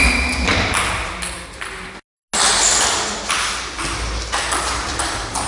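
Table tennis rally: the ball clicking off the paddles and bouncing on the table in a quick, irregular run of sharp ticks. The sound cuts out completely for a moment about two seconds in, then the ticking picks up again.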